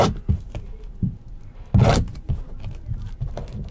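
The wrapping on a trading-card hobby box being slit with a knife and torn open: two loud rips about two seconds apart, with smaller scratching and crinkling between.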